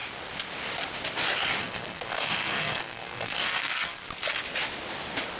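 A steel straightedge scraping excess moulding sand off the top of a metal moulding flask, striking the sand level in several scraping strokes with light clicks between.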